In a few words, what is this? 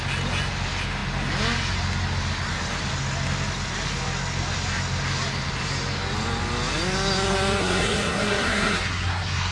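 dirt bike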